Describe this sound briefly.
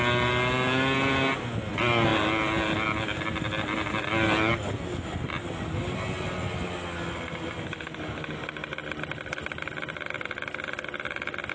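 Yamaha RX-King two-stroke motorcycle engine under way, its pitch climbing as it accelerates.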